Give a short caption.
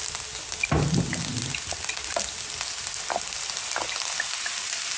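Fried rice sizzling in a frying pan as a metal spatula and spoon stir and turn it, the metal clicking and scraping against the pan.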